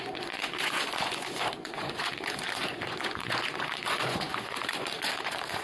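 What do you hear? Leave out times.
Plastic mailing bag crinkling and rustling as it is handled, turned over and opened by hand, with many irregular sharp crackles.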